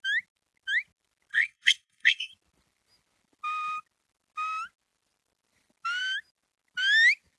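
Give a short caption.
Herding whistle commands to a working kelpie moving sheep.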